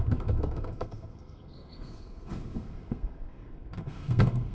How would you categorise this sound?
Sound effects > Other mechanisms, engines, machines